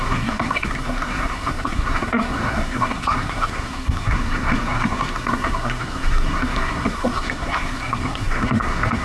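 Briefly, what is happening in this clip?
A kayak being paddled on calm water: paddle blades dipping and dripping, with a few sharp knocks scattered through.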